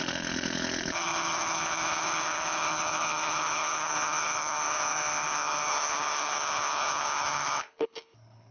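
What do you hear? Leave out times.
A portable air compressor hums steadily.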